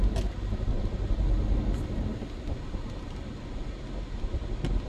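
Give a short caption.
Car driving on wet roads heard from inside the cabin: a steady low rumble of engine and tyres on the road surface.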